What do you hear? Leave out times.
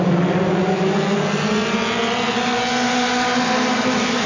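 A pack of short-track stock cars running together on the track: many engines in a steady combined drone whose pitch rises and falls slowly as the field goes by.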